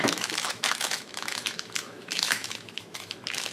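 Crackling and crinkling of a Shopkins Happy Places blind pack being opened by hand: the small cardboard box pulled apart and the crinkly foil bag inside torn open, in many quick irregular crackles.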